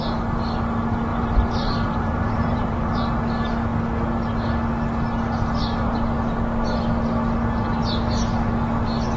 The Park Lodge at Terry Trueblood Recreation Area, McCollister Blvd, Iowa City, IA, USA - The Park Lodge
This recording was taken at the Park Lodge at the Terry Trueblood Recreation Area. Like most areas around the trail, the majority of what you'll hear at the lodge will be birds with sounds in the background like traffic and currently construction. This was recorded with a Tascam DR-100MKIII.
29 April 2019